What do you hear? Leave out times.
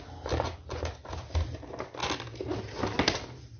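Hands tapping, rubbing and gripping the clear plastic blister packaging of a toy kitchen set.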